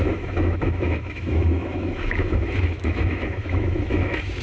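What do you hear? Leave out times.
Whitewater rushing and splashing over a surfboard-mounted action camera as the board moves through the surf, with wind buffeting the microphone and a heavy low rumble.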